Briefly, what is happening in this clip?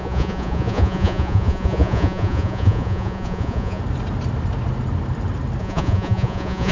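UAZ-452 van's engine revving up as it pulls away.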